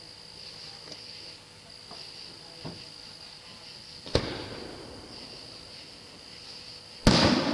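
Aerial fireworks bursting: a sharp bang about halfway through and a louder bang near the end, trailing off in crackle. Crickets chirp steadily throughout.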